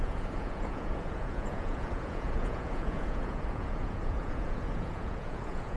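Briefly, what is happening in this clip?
Steady outdoor ambient noise: a low rumble with a hiss over it and no distinct events.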